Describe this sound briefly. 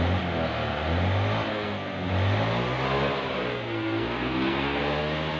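Fuel-injected motorcycle engine running on injector cleaner fed from a pressurised canister. It revs up and down several times.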